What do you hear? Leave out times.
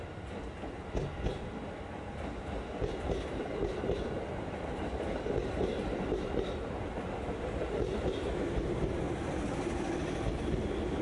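JR 211 series electric commuter train pulling in alongside the platform.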